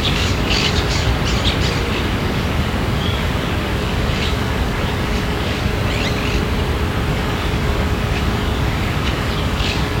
Plaza de las Naciones Unidas, CABA, Argentina - Floralis
Los sonidos en los que está inmersa la Floralis Genérica.